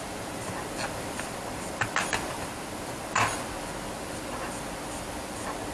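Small sharp plastic clicks as the antenna fitting and plastic shell of a drone remote controller are handled: a quick cluster of three about one and a half seconds in, then one louder click about a second later.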